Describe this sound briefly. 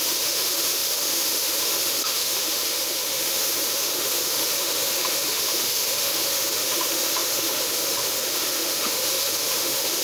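Diced beef sirloin frying in a pan.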